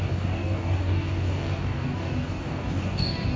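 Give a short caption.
Steady low droning hum of aircraft and airport gate machinery.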